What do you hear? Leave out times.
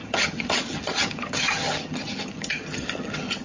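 Close-miked eating of rice porridge: a spoon scraping and clicking against a plastic takeout bowl, with chewing and wet mouth sounds, as many short irregular clicks.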